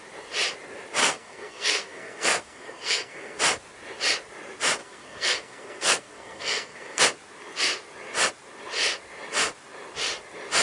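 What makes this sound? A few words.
breathing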